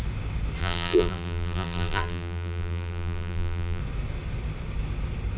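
Steady low background rumble, with one short sound about a second in and a fainter one shortly after.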